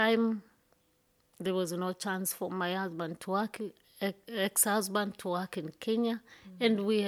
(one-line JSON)
{"title": "Hoetmar, Germany - Now, Ive come home...", "date": "2020-10-23 13:50:00", "description": "Maryann followed her love, and then-husband to Germany. She left behind a well-loved life-style and culture and a functioning life. There were a number of years that she even regretted leaving – as she tells us in reflection. But, Maryann grew strong on the challenges, and moved on to strengthen others: “the things that worried me, are the things I can make someone else strong from”.... and where she is now, she says, she has come home...\nthe entire interview is archived here:", "latitude": "51.87", "longitude": "7.97", "altitude": "83", "timezone": "Europe/Berlin"}